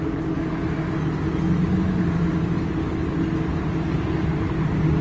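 A steady mechanical drone: a motor or engine running evenly with a constant low hum.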